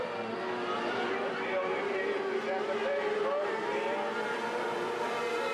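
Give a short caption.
A pack of modlite dirt-track race cars racing on the oval, several engines at once.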